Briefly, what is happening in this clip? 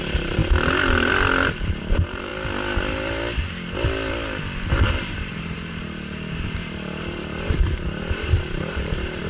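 Dirt bike engine revving and easing off over a rough woods trail, heard from the rider's helmet.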